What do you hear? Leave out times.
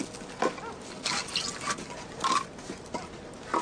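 Firewood being handled.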